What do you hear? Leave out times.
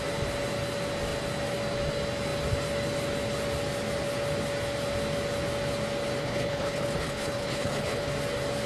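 Rupes random-orbital sander running steadily against body filler, its dust-extraction vacuum drawing through the hose: a constant whine over an even hiss.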